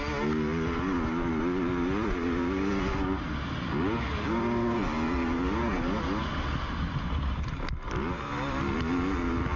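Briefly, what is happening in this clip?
Motocross dirt bike engine revving hard.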